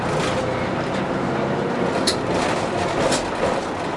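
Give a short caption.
Cabin noise of a city bus under way.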